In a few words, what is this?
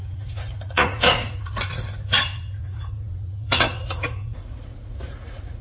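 dishes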